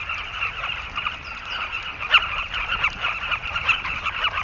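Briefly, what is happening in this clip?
A colony of carmine bee-eaters calling, many short calls overlapping into a dense, continuous chorus.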